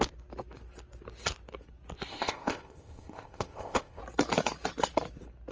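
Handling noise from a phone being carried and turned around: irregular clicks, knocks and rustles, densest about four seconds in.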